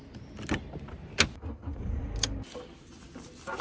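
A car door being handled: sharp latch clicks, the loudest about one and a half seconds in, over a low rumble. Near the end comes a short scraping as envelopes are pushed through a metal mailbox slot.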